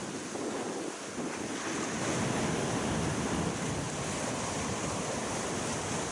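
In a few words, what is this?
ocean waves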